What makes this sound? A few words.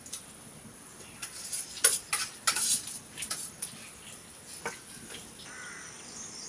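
spoons; birds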